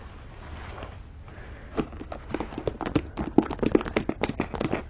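Long fingernails tapping and scratching rapidly on a jewel-studded, embroidered fabric boot held close to the microphone. The boot is first handled with a soft rustle, and the quick clicking taps start about two seconds in.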